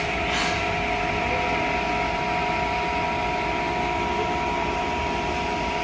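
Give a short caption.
Metrô-DF Série 1000 electric multiple unit standing at the platform, its onboard electrical and air equipment giving a steady whine.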